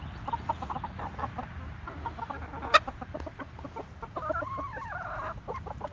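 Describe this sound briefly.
A flock of hens clucking softly and continually as they feed.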